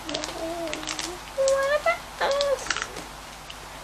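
A child humming or vocalising a few wordless held notes, the loudest about halfway through, with light clicks and crinkles of plastic packets being handled.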